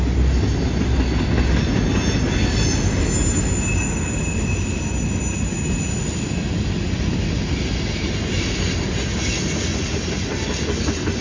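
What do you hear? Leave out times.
Freight cars of a mixed train rolling past on a curve: a steady low rumble of steel wheels on rail, with short high-pitched wheel squeals coming and going.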